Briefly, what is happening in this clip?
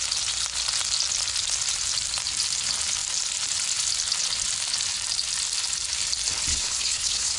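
Vegetables stir-frying in hot oil in a pan: a loud, steady sizzle.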